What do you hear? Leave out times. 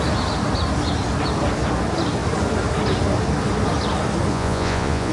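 City street ambience: a steady rumble of traffic and background noise, with scattered short high chirps.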